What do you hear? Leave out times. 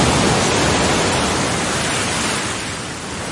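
Sea waves.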